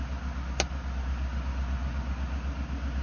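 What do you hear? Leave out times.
A car engine idling, a steady low rumble heard from inside the cabin.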